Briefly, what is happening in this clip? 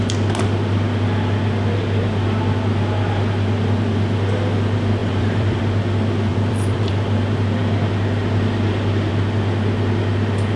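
Steady low hum and hiss of a kitchen ventilation fan, with a few faint clicks of scissors snipping cling film.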